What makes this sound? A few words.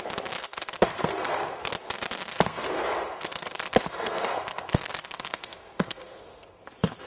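firework cake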